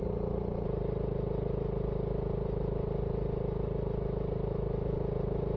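BSA Gold Star 650's single-cylinder engine running at a steady cruise under the rider, with a small shift in its note about a second in.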